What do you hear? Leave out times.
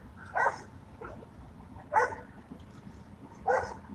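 A police K9 dog barking again and again, about nine barks at uneven gaps, some in quick pairs.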